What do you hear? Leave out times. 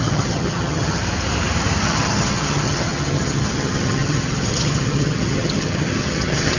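Steady outdoor background rumble and hiss with no single clear source.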